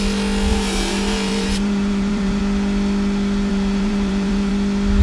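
Bench polishing machine motor running with a steady hum while a stainless-steel watch clasp is buffed against its polishing wheel; the rubbing hiss of the metal on the wheel stops about one and a half seconds in as the piece comes off, leaving the motor running on its own.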